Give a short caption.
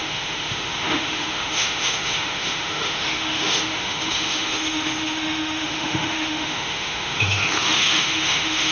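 Spinach and mixed vegetables sizzling in oil in a kadai, a steady hiss with scattered crackles.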